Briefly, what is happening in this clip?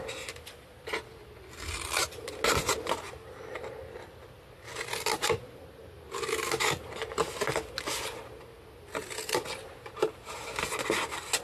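Small scissors snipping through black cardstock in short, separate cuts with pauses between, trimming the scored flaps off the ends of a box tray.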